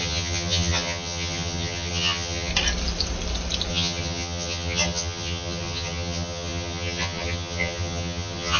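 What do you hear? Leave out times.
Tortilla wedges frying in hot oil in a frying pan: a steady soft sizzle with scattered crackles and pops.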